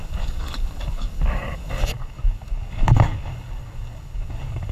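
A single sharp knock about three seconds in, over a steady low rumble.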